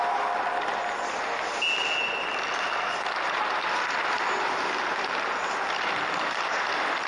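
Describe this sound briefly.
Hockey skates scraping and carving the ice, with scattered sharp clacks of sticks and pucks, echoing in a large indoor rink.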